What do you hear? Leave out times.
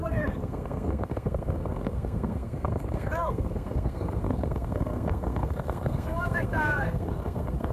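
Wind buffeting a microphone held out of a moving truck's window, over the rumble of the truck on the road.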